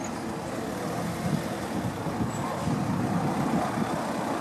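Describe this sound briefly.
A car driving slowly past over a cobblestone street.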